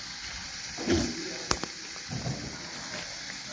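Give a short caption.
Steady hiss and sizzle of a covered cooking pot over an open three-stone wood fire.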